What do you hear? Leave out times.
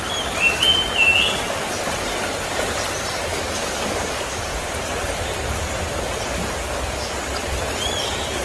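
Shallow river running over stones, a steady rush of water, with a bird calling in a few short chirping notes now and then.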